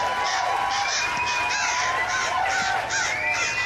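A flock of geese honking overhead, many calls overlapping without a break.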